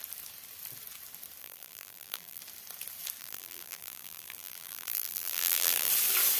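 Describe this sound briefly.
Scrambled egg, tomato and onion sizzling as they fry in an iron kadai, stirred with a steel spoon that scrapes and knocks against the pan.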